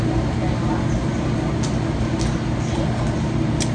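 Steady low background hum, like machinery or ventilation, with a few faint clicks.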